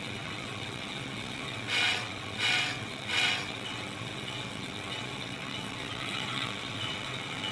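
Model locomotive sound decoder playing a GE FDL-16 diesel prime mover running steadily through its small speaker. About two seconds in come three short horn blasts in quick succession, the signal for backing up.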